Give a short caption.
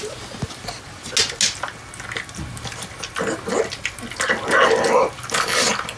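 Pug eating canned tuna from a ceramic bowl: quick wet chewing and smacking clicks.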